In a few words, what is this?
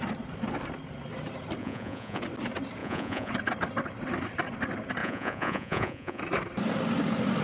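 excavator engine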